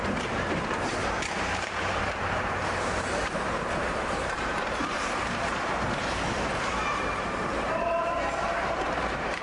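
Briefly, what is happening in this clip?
Ice rink game noise: spectators' voices and shouts over a steady arena hum.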